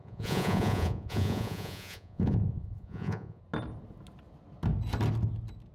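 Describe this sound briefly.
Cordless DeWalt 20V impact driver hammering at the bed bolts that hold an old truck's wooden bed floor, backing them out. It runs in several short bursts with pauses between.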